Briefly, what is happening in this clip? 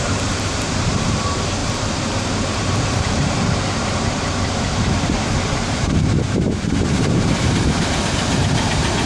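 A 2009 Chevrolet Silverado's 5.3-litre V8 running steadily at idle.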